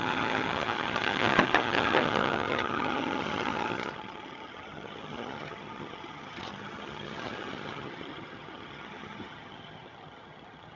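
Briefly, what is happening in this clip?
Mercedes Sprinter 4x4 van's diesel engine working off-road, its note rising and falling with the throttle as the van climbs out of a ditch. A burst of crackling and snapping.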